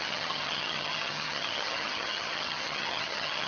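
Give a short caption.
Steady outdoor hiss over a pond.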